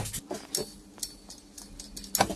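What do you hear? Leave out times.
Irregular clicks, knocks and clatter of hands working workshop fittings.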